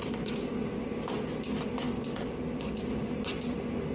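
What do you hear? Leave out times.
Kitchen scissors snipping through bihon rice noodles held in a plastic colander: a long run of irregular, crisp snips, over a steady low hum.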